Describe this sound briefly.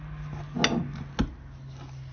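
A spatula scraping thick mango puree out of a blender jar.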